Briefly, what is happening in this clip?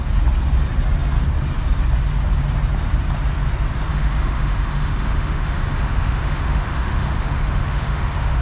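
Steady low rumble of outdoor background noise like distant road traffic.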